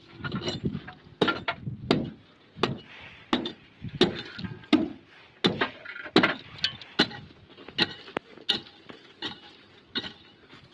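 Metal shovel digging into dry, stony ground: sharp strikes and scrapes of the blade on rock and gravel, with clinks of stones, about two a second.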